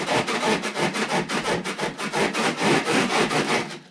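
Loud, rapid rasping or rubbing noise, several uneven strokes a second, that stops suddenly near the end.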